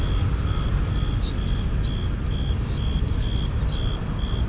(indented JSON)
{
  "title": "中科西區水塔, Xitun Dist., Taichung City - Subtle whine",
  "date": "2017-10-09 19:27:00",
  "description": "Subtle whine, Traffic sound, Binaural recordings, Sony PCM D100+ Soundman OKM II",
  "latitude": "24.20",
  "longitude": "120.60",
  "altitude": "243",
  "timezone": "Asia/Taipei"
}